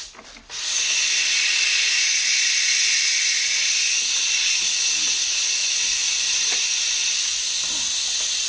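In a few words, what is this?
compressed air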